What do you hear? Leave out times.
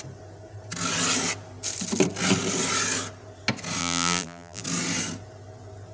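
Metal spoon scraping fresh, fluffy frost off the inside wall of a freezer compartment in short, irregular strokes with brief pauses, over a faint steady low hum.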